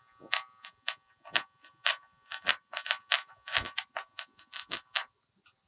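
Speaker of a handheld inductive tone probe giving a quick irregular series of short crackling clicks, about two to three a second, with the transmitter's faint tone in each, as its tip is brushed across a bundle of Ethernet cables. The tone comes through only faintly, a sign that the cable carrying it is close but not yet singled out. The clicks thin out near the end.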